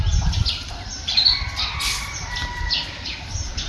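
Small birds chirping: short, high calls, several a second, over a low rumble.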